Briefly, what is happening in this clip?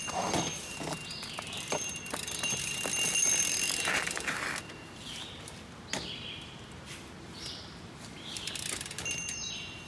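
Mountain bike riding down over rocks.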